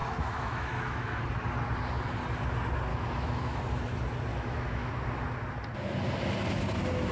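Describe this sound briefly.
Steady highway traffic noise mixed with the idling engines of parked fire trucks and an ambulance.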